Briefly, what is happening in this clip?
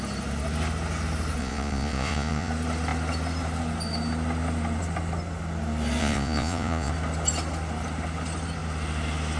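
Komatsu D51PX crawler bulldozer's diesel engine running under load as it pushes soil.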